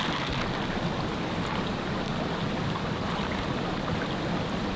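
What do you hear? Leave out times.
River water flowing steadily.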